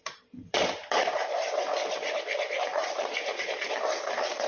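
A spoon scraping and stirring thick, crumbly almond paste around the bottom of an aluminium kadai: two knocks about a second in, then rapid, steady scraping. The paste is cooking in ghee and is kept moving so it does not catch on the bottom.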